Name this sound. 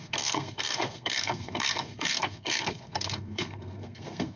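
ratchet wrench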